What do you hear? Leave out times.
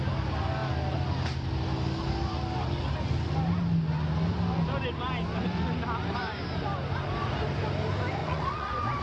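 Several school bus engines running together in a demolition derby arena, a steady low drone under a dense rumble, with occasional sharp knocks from the buses hitting each other. People's voices and shouts sound over the engines.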